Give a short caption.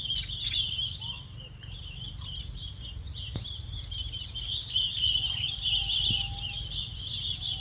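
Birds calling.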